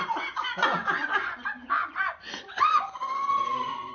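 A woman laughing heartily in rapid bursts, then a steadier held, slightly wavering tone for the last second or so.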